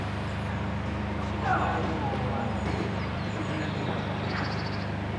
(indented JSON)
{
  "title": "L'Aquila, San Bernardino - 2017-05-29 03-S.Bernardino",
  "date": "2017-05-29 13:15:00",
  "latitude": "42.35",
  "longitude": "13.40",
  "altitude": "720",
  "timezone": "Europe/Rome"
}